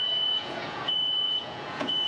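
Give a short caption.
A metro train's door-closing warning beeper.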